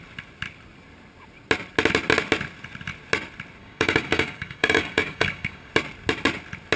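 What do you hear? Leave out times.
Aerial fireworks going off in a rapid, continuous barrage: dense clusters of sharp bangs and pops.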